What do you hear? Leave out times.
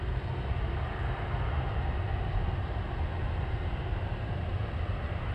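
Jet engines of an Airbus narrow-body airliner running at low thrust as it taxis onto the runway.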